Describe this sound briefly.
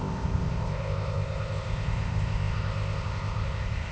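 1992 John Deere 318 garden tractor's two-cylinder Onan engine running steadily while its front snowblower throws wet, heavy snow, with a steady whine over the engine.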